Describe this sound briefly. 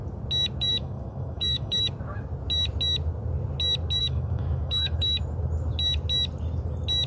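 DJI Mini 2 remote controller sounding its low-battery return-to-home warning.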